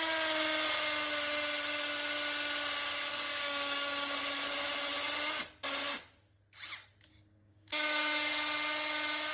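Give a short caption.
Brushless cordless drill with a masonry bit boring into a brick.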